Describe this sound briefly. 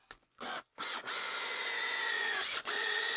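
Electric drill spinning a brass wire brush against the liner seat of a Reliant aluminium engine block.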